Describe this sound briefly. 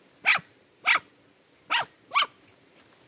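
Dog barking: six short, sharp barks.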